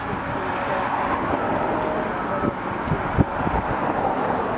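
Road traffic going past, a loud rush of vehicle noise that swells about a second in and again near four seconds, with a few knocks from the handheld phone.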